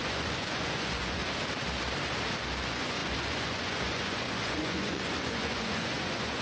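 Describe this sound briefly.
A steady, loud hiss fills the whole stretch.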